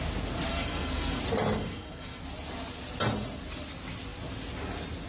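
Boneless chicken pieces frying in oil in a wok, sizzling steadily as a spatula stirs them, with two sharp knocks of the spatula against the pan about a second and a half apart.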